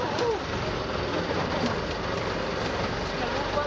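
Motorboat engine running steadily, with faint voices near the start.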